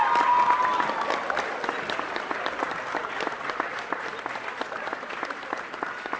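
Large crowd applauding and cheering, dense clapping with loud whistles through the first second and a half; the clapping slowly dies down.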